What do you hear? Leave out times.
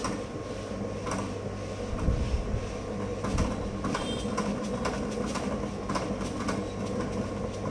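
Vinyl cutting plotter contour-cutting a printed sticker sheet: a steady motor hum under many irregular sharp clicks as the cutting head and the media feed move back and forth.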